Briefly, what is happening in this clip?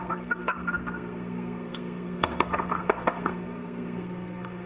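Metal spoon clinking and scraping against the inside of a glass measuring cup while stirring colour into liquid soft-plastic, in quick runs of taps with pauses between, over a steady low hum.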